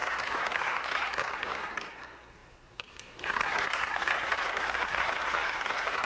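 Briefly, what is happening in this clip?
Audience applauding in two rounds.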